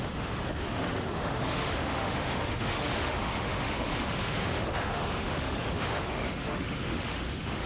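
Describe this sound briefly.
Heavy wind rushing over a ski camera's microphone at high downhill speed, with the skis scraping over chopped, tracked snow.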